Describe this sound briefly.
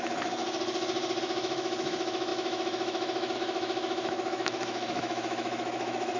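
Air compressor running steadily.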